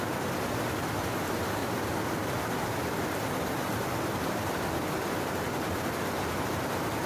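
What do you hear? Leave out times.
Shallow river rapids rushing over boulders: a loud, steady roar of white water.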